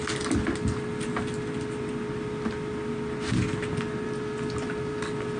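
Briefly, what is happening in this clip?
Pembroke Welsh corgi panting in several short bouts.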